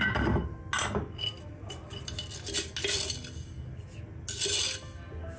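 Clinks and knocks of a glass storage jar being opened and handled, then a spoon scooping white granules from the jar and sprinkling them into a steel plate of milk and eggs, heard as short gritty rustles.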